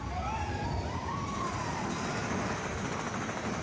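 Mine-train roller coaster cars rumbling and clattering along the track through a cave, with a brief tone that rises and falls about half a second in.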